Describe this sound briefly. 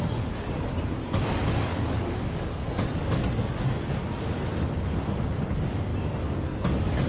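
Empty auto-rack freight cars of a long train rolling past, a steady rumble and clatter of wheels on rail.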